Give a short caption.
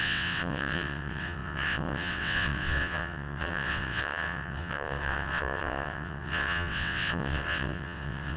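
Long-handled scrub brush scrubbing a shower wall: repeated rubbing strokes with a few sharp knocks of the brush against the wall.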